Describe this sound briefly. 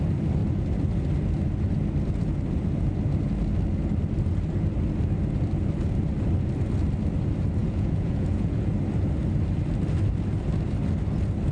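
Steady low rumble of a Boeing 747-400 heard inside the cabin over the wing as the jet rolls along the runway, its engines running and undercarriage on the ground.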